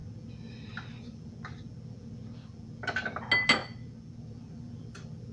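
Hard kitchen containers clinking against each other on the counter as one is picked up: a quick rattle of small clicks about three seconds in, then two sharp clinks with a short ring.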